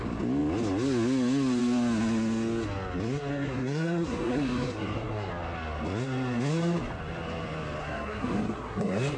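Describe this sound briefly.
Dirt bike engine being ridden hard, revving up and dropping back again and again as the rider works the throttle and gears.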